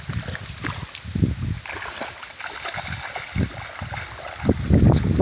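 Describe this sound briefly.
Wind buffeting a handheld phone microphone in an open field.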